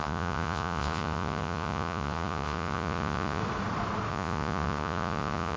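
Steady motor vehicle engine and traffic noise, with a single sharp click a little under half a second in.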